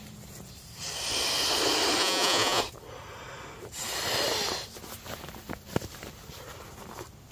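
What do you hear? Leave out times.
Nylon bedding fabric rustling as a camouflage poncho liner and sleeping gear are smoothed and pressed down on a cot.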